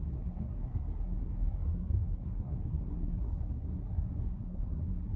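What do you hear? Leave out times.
Car driving with the front windows open, heard from inside the cabin: a steady, heavy rumble of wind and road noise.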